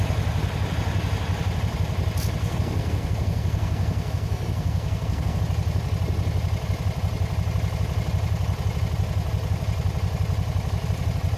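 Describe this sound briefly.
Can-Am three-wheeled motorcycle running, heard through a chin-mounted action camera on the rider's helmet.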